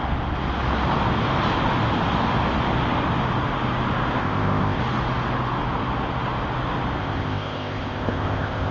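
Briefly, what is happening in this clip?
Steady hum and rumble of electric trains in a station yard, with a faint steady high whine.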